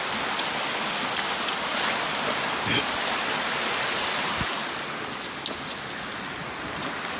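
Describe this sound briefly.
Creek water rushing steadily over stones, with a few faint clicks.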